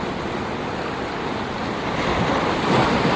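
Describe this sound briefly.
Sea surf washing over a rocky shore.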